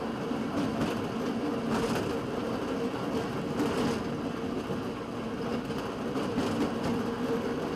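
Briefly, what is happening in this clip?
Engine of the rail motor vehicle WCRG 335 running steadily as it travels along the track, with occasional sharp clicks.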